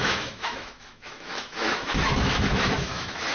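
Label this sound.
footsteps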